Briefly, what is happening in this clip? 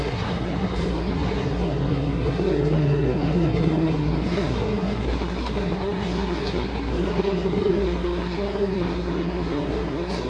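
Cabin sound of a 2015 New Flyer XN40 natural-gas city bus under way: its Cummins Westport L9N engine and Allison B400R automatic transmission drone steadily.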